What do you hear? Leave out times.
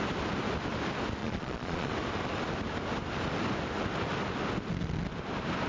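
Loud, steady wind rush over the onboard camera microphone of an FPV Raptor model plane in flight, easing briefly a few times.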